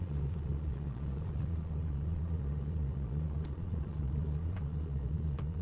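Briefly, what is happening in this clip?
Cabin noise of a Cessna 310 in its landing rollout: a steady low rumble from the twin piston engines at idle and the wheels on the runway.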